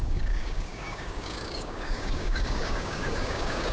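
Wind buffeting the microphone in uneven low gusts over the steady wash of ocean surf.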